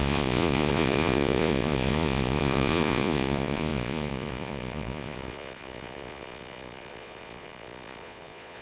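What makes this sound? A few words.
train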